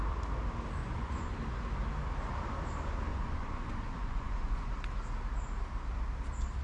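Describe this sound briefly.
Outdoor ambience with a steady low rumble of wind on the microphone.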